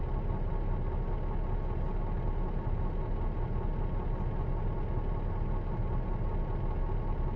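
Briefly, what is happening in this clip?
Diesel engine of a Mitsubishi Fuso Aero Bus KL-MS86MP coach idling steadily, with a steady whine above the engine hum.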